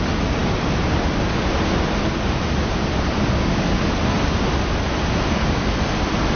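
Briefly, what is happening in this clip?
Steady rush of water churned by a car ferry's propellers as the ship pulls away from its berth, with a low rumble underneath.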